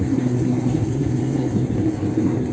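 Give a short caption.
An engine running at a steady speed: an even, unchanging drone.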